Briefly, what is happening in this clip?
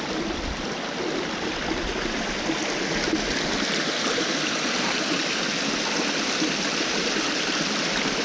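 Rain-swollen creek running fast over rocks.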